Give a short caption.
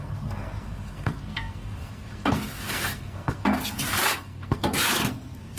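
A long-handled garden tool scraping and scooping in a wheelbarrow: a few sharp knocks.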